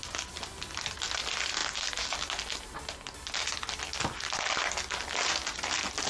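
Cellophane wrappers of Mosaic football cello packs crinkling and tearing as they are pulled open by hand: a dense crackle that comes in two spells, the louder from about three seconds in.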